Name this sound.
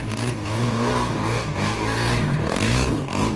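ATV engine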